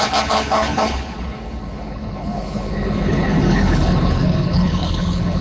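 FDNY fire engine sounding its horn in rapid short blasts, about five or six a second, which stop about half a second in; then its diesel engine runs loud as the truck drives past close by and pulls away.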